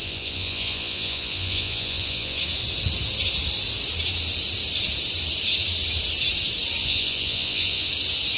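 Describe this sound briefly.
Steady, high-pitched chorus of insects with a fine rapid pulsing, over a low rumble.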